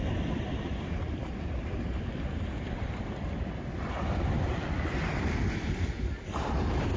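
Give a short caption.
Atlantic Ocean surf.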